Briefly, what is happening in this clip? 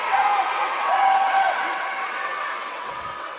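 Game sounds in a wheelchair basketball hall: a basketball bouncing on the hardwood court amid a steady murmur of crowd and players.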